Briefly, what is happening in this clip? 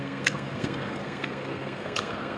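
A person eating chicken up close to the microphone: mouth and chewing noises with a few short sharp smacks, over steady background hiss and hum.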